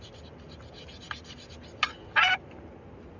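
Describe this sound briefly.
A knife cutting strands of Dyneema line against a cutting board: a handful of short scratchy cuts spread out.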